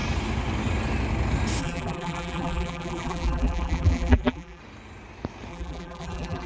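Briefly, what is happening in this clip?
Engine of a Fire Rescue Victoria bus-type support vehicle running as it moves along the street, a steady low rumble.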